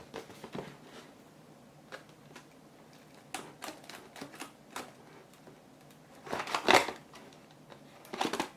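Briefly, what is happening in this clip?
Cardboard rustling and scraping as a paper-craft vending machine is handled, its panels opened and small cardboard candy boxes slid and tapped into its shelves. The sounds come in irregular bursts.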